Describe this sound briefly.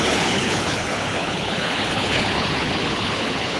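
Surf breaking on the beach.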